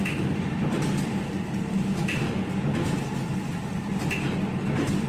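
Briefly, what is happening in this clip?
Vertical form-fill-seal snack-pouch packing machine running.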